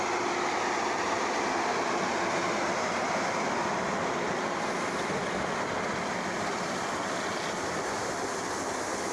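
Portable corn dryer running: its fans make a loud, steady, even rush, with machinery running along with it.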